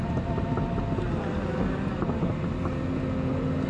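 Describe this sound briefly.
Volvo EC220E excavator's diesel engine running steadily with a held hydraulic whine, heard from inside the cab, as the bucket and thumb push brush and stumps.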